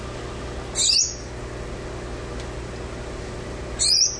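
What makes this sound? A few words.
finch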